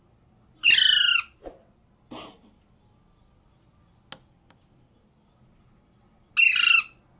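Alexandrine parakeet giving two loud harsh squawks, about half a second in and again near the end, with a couple of fainter short calls and a soft click between them. A hungry parrot calling while it is hand-fed.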